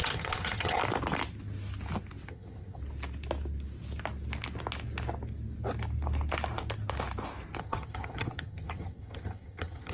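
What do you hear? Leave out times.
Clear plastic packaging bag crinkling and rustling as it is handled and snipped open with scissors.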